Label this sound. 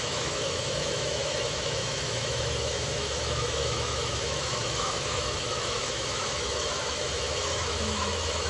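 background noise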